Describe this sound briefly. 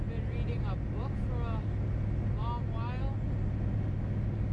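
Steady low drone of a semi-truck's diesel engine and road noise heard inside the cab at highway speed, with faint, scattered voices in the background.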